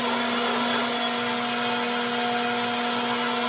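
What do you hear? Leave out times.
A small electric motor running steadily with an even, constant hum.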